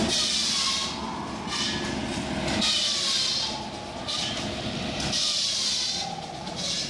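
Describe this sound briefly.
Engine-driven shingle saw at work.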